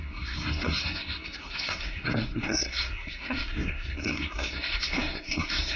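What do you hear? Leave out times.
Small aviary finches calling.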